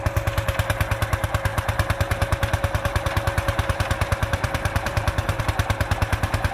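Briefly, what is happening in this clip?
Lanz Bulldog crawler's single-cylinder two-stroke hot-bulb engine running under load while pulling a plough, a steady, fast, even beat of exhaust pulses.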